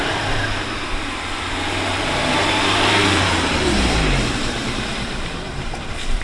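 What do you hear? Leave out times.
Daihatsu Mira TR-XX Avanzato R's JB-JL turbocharged 659 cc four-cylinder engine as the car drives by on a test run.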